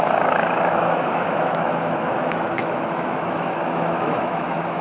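Steady hum of a distant helicopter under the constant wash of surf breaking on rocks. A single sharp click comes about two and a half seconds in.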